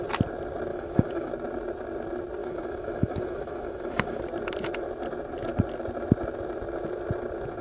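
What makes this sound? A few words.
mechanical hum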